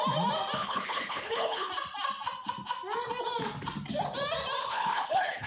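Hearty laughter running almost without a break, with a short lull about three and a half seconds in.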